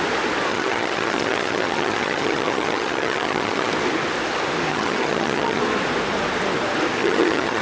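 River water flowing and rushing steadily over a rippled current.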